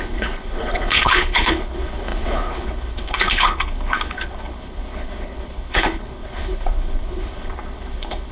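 Computer keyboard keys clicking in about four short bursts, with quiet gaps between.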